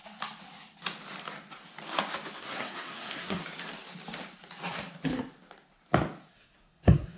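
Cardboard carton flaps and crumpled packing paper rustling and crackling as a knife box is lifted out of a shipping carton, then a few dull knocks on the tabletop as the boxes are set down and moved, the last one the loudest, near the end.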